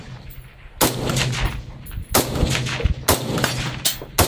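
Suppressed IWI X95 Tavor bullpup rifle in 5.56 with an OSS HX-QD 556 Ti suppressor, firing supersonic rounds. Four single shots come roughly a second apart, each followed by a trailing echo.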